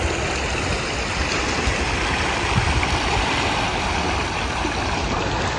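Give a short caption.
Sutlej River in flood, its fast water rushing and churning in a steady noise. Low, irregular gusty rumbles sit underneath.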